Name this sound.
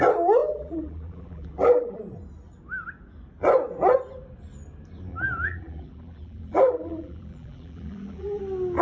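dog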